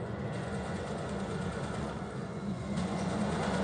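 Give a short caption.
Action-film battle soundtrack played through a Klipsch Flexus Core 100 soundbar in movie mode with the bass raised: a dense, rapid clatter over a deep rumble.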